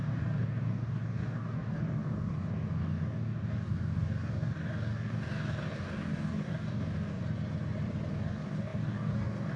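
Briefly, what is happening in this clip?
Pakistan Railways GEU40 diesel-electric locomotive 9026 running as it slowly approaches and passes, hauling a container freight train.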